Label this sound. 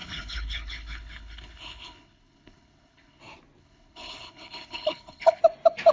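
laughter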